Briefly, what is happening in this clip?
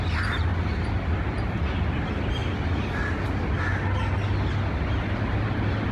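Birds calling now and then over a steady low outdoor rumble.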